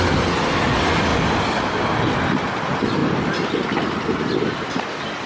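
City street traffic: a vehicle's low engine rumble, loudest at the start and fading after about a second, then steady road noise.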